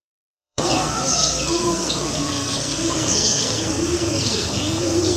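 Birds calling: a sharp, high chirp repeats about once a second over a lower, rounded call that also repeats, against a steady high hiss. The audio starts a moment in, and there is a short knock right at the end.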